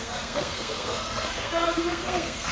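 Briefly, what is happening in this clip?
Steady hiss of an indoor RC off-road track with the cars running.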